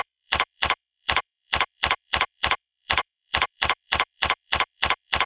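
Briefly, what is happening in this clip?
Computer keyboard typing.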